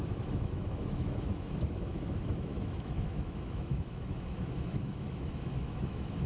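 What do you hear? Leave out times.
Steady low rumble heard in the cockpit of a Boeing 737-400 rolling out on the runway after touchdown, from the wheels on the pavement, the engines and the airflow while the jet slows.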